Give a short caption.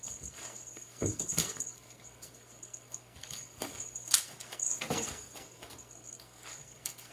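Cats leaping and landing on a carpeted floor while playing with a bird-on-a-stick wand toy: about a dozen irregular thumps and scuffles, some in quick clusters, with gaps between them.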